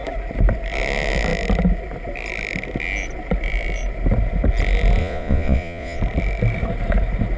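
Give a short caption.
Underwater recording of false killer whales.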